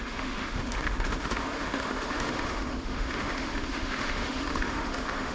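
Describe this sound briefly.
Mountain bike rolling over rough slickrock: a steady rush of riding noise and wind on the microphone, with frequent rattling clicks from the bike.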